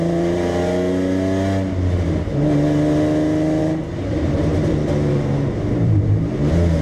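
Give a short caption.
BMW 325i's straight-six engine heard from inside the cabin, accelerating hard: the revs climb again and again and drop back at each gear change, with a few brief dips off the throttle.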